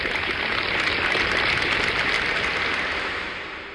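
Crowd applause, a dense spatter of clapping that swells and then fades away.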